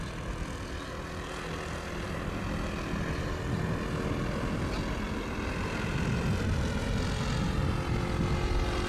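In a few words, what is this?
model airplane engine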